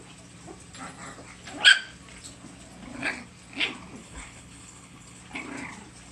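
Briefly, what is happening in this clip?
Six-week-old Bugg puppies (Boston terrier–pug crosses) yapping and growling at play: a string of short puppy barks.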